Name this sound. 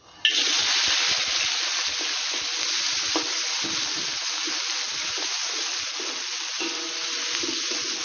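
frying food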